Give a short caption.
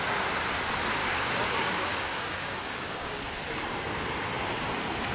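Small waves breaking and washing up a sandy shore.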